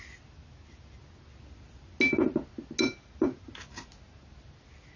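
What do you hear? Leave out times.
A paintbrush rattled and tapped against a glass water jar.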